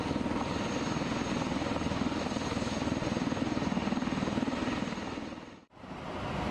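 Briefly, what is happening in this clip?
Airbus H145 twin-turbine helicopter running on the ground: a steady, loud turbine whine over the rush of the rotor.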